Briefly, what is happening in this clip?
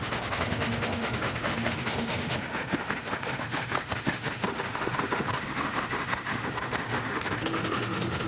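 Rapid, repeated scrubbing strokes of car detailing: a detailing brush working through thick foam on an alloy wheel.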